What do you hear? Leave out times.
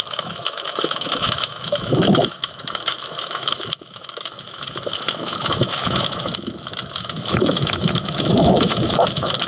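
Muffled underwater sound picked up by a camera in a waterproof housing.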